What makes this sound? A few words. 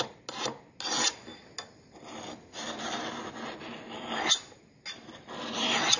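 file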